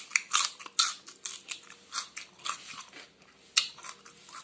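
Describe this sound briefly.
Close-up crunching and chewing of raw papaya stalks and leaves, with many crisp irregular bites.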